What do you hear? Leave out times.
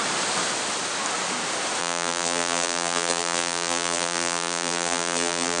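Sea surf washing against rocks: a steady rush of water.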